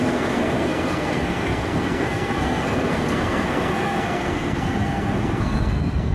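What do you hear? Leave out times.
VR Sm3 Pendolino electric train arriving at a station.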